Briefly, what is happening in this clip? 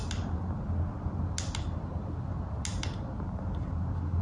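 Small tactile push-button switches on the clock kit's circuit board being pressed one after another.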